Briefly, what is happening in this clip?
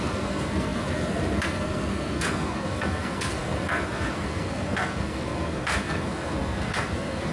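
Indesit IDC8T3 condenser tumble dryer running, its drum turning with a steady motor hum and rumble. Irregular sharp clicks and knocks come through as the clothes tumble against the drum.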